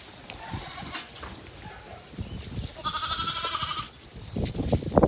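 Zwartbles lambs bleating: a faint short bleat about a second in and a longer, wavering bleat about three seconds in. Low thumps and rustling come in between and are loudest near the end.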